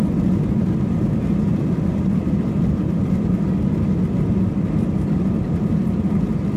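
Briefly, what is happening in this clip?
Airbus A320 cabin noise during takeoff: a steady, loud, deep rumble of the engines at takeoff thrust and rushing air, with a faint steady whine above it, heard from inside the cabin.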